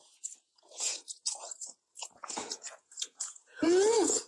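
Close-miked eating sounds: chewing and biting with small clicks of chopsticks and spoons. About four seconds in comes a loud, brief pitched 'mm' that rises and then falls, as soup is sipped from spoons.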